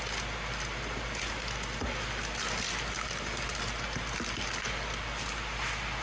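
A hand handling a cardboard box, giving scattered light knocks, taps and scrapes, the loudest about one and a half seconds in, over a steady low background.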